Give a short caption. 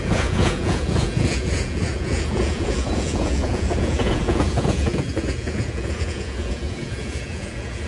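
Freight train tank cars rolling past close by: a steady low rumble of steel wheels on rail.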